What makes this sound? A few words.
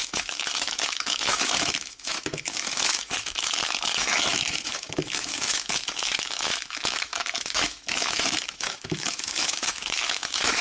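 card pack wrapper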